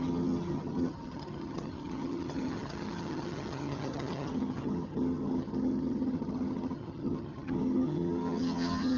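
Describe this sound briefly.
Beta RR 200 two-stroke enduro motorcycle being ridden hard, the engine revving up and down again and again as the throttle opens and closes.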